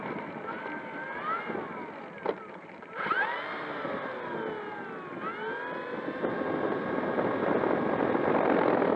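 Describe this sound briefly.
Electric motor and propeller of an E-flite Air Tractor RC plane whining, its pitch rising and falling with the throttle as it taxis.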